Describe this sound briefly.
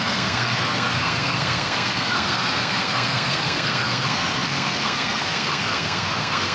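Model trains running on the layout's track: a steady, even whir of wheels on the rails and small motors.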